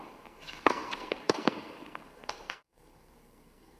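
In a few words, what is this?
tennis ball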